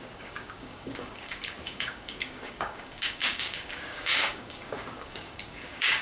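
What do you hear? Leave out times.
King crab leg shell being cracked and pried apart by hand: scattered short crackles and clicks.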